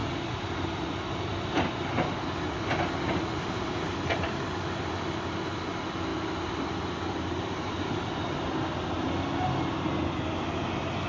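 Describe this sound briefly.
Fiat-Hitachi FH150W-3 wheeled excavator's diesel engine running steadily under digging load, with scattered sharp clanks and knocks as the bucket works the canal bank.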